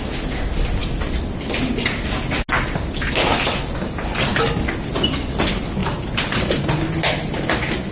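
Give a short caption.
Handling and footstep noise from people moving through an empty building: scattered light clicks and knocks.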